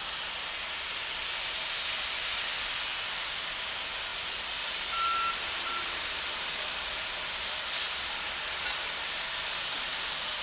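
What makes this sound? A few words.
airport ramp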